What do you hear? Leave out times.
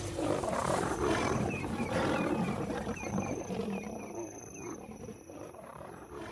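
Lions snarling and roaring in a fight, the nomadic males attacking the pride.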